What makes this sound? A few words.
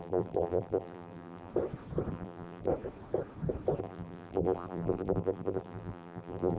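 knocking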